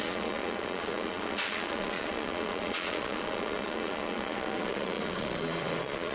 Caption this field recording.
Villeneuve d'Ascq (Nord), Université de Lille, Laboratoire de biochimie, Ambiance